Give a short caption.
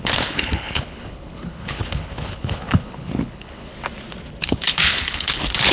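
Crunching and crackling in snow-covered undergrowth: footsteps on snow and dry twigs, with sharp cracks of wood.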